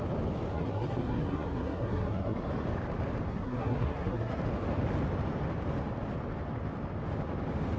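Steady low rumble of wind and road noise from a vehicle travelling at highway speed.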